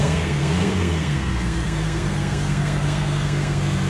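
Turbocharged MerCruiser 140 four-cylinder engine running on an open exhaust, just a short downpipe and elbow with no muffler. It revs briefly about a second in, then idles steadily.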